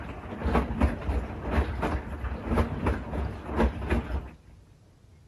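Bosch Series 6 i-dos front-loading washing machine tumbling a wet load of fleece hoodies on a quick wash. The load swishes and flops over with a thud about once a second as the drum turns. The drum then stops about four and a half seconds in.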